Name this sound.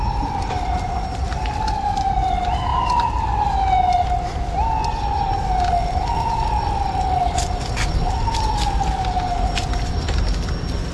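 siren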